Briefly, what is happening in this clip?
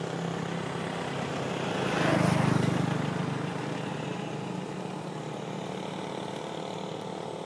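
Passing motor vehicles: engines running.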